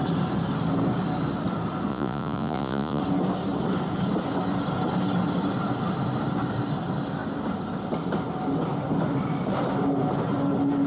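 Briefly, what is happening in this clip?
Steam-hauled passenger train, led by BR Standard class 4 2-6-4T tank locomotive No. 80080, rolling past with its coach wheels clicking over the rail joints.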